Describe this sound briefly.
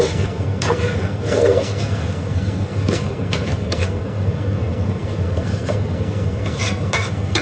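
Metal spoon stirring chicken livers in masala around a metal pot, with irregular clinks and scrapes of the spoon against the pot and faint sizzling as the livers fry. A low steady hum runs underneath.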